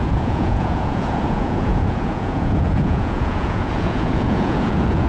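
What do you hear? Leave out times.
Surf breaking on the shore, with wind buffeting the microphone.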